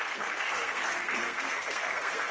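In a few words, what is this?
audience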